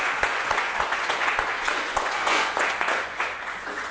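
An audience clapping: a roomful of people applauding, dying away near the end.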